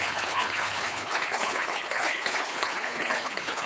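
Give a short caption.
An audience applauding.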